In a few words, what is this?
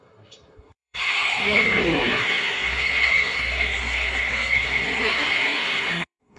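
electric drill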